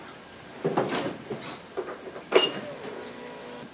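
Snowmobile's electric fuel pump priming at key-on: a faint steady hum starting about two and a half seconds in and lasting over a second, after a couple of short knocks from handling the sled.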